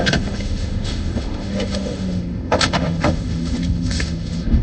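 Metal clinks of an L-shaped wheel brace's socket on a steel wheel's nuts as they are turned: a sharp click about a third of a second in, a quick pair and another near three seconds, and one more past four seconds, over a steady low hum.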